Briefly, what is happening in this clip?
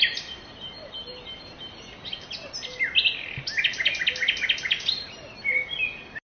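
Songbirds chirping and singing, with many quick repeated and trilled notes.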